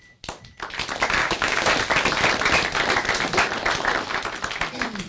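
Audience applauding: many hands clapping, starting about half a second in and dying away near the end.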